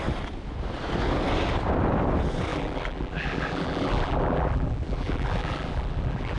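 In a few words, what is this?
skis on snow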